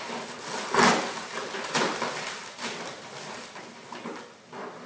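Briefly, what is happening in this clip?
Irregular rustling, crinkling and scuffing of packaging (packing paper, plastic wrap and cardboard) as items are handled and pulled out of a large cardboard shipping box.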